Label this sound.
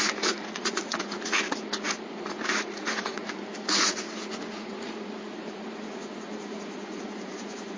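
scratching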